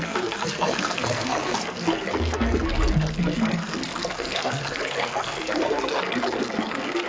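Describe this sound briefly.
Paper tissue rubbing and scrubbing over the plastic panel of a MIDI controller, a steady rustling hiss.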